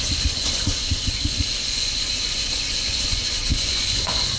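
Kitchen faucet running into a stainless steel sink with a steady hiss of water, splashing irregularly as hands are washed under the stream.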